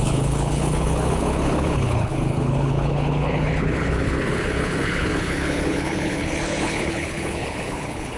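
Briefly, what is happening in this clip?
A road vehicle's engine runs steadily while driving, with tyre and wind noise.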